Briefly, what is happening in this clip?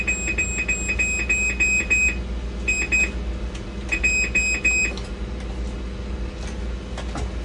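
Hemodialysis machine alarm beeping rapidly at a high pitch in four bursts.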